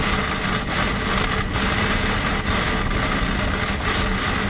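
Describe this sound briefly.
Touring motorcycle engine running at road speed, mixed with wind rushing over a helmet-mounted microphone.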